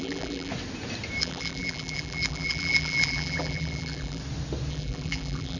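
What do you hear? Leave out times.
A teaspoon clinking against a china teacup.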